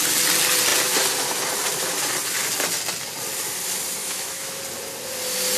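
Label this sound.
vacuum cleaner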